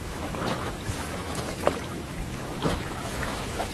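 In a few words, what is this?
rowboat oars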